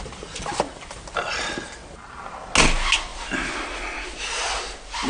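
A door bangs shut a little under three seconds in, the loudest sound, followed by a second, smaller click. Before it come faint knocks and shuffling.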